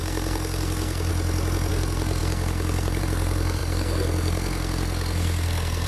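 Peugeot 1.6 HDi four-cylinder diesel idling steadily, its exhaust puffing straight out of the turbocharger's open outlet with the catalytic converter removed. Oil is blowing out of the turbo with the exhaust, which the mechanic takes for a failed turbo or a broken piston.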